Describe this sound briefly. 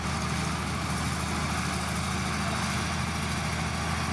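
Heavy earthmoving machine's diesel engine running steadily.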